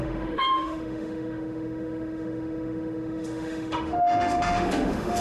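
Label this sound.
elevator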